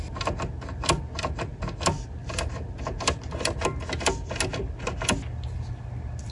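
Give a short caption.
Small clicks, taps and light scraping from hand tools and small metal parts being handled while a unit's front panel is dismantled.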